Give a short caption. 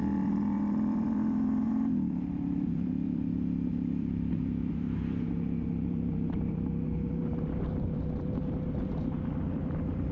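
Sport motorcycle with an aftermarket exhaust, riding.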